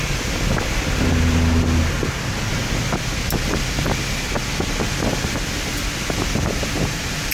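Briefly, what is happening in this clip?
Road noise inside a moving car's cabin: tyres on a wet road and wind make a steady low rumble, with wind buffeting the microphone.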